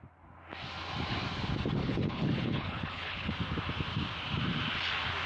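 Irregular low rumbling buffets on an outdoor microphone over a steady hiss, starting about half a second in.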